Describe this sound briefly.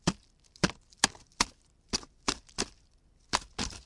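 Pileated woodpecker striking the trail camera with its bill: loud, irregular sharp knocks, single and in quick pairs.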